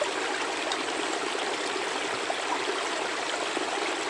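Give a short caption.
Small forest brook babbling steadily, with a few faint clicks scattered through it.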